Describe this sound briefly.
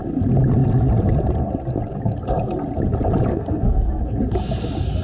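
Scuba regulator breathing heard underwater.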